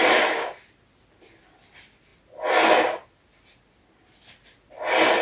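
A woman breathing hard through her open mouth from exertion during an abdominal exercise: three breaths, about two and a half seconds apart.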